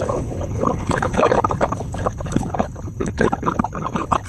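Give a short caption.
Irregular scraping and tapping of a mason's trowel working cement on concrete-block steps.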